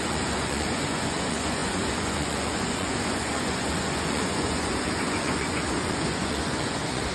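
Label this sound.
waterfall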